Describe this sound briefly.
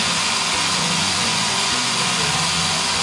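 YUKON II bridge saw cutting through a stone slab with water pouring over its blade: a steady, even machine drone.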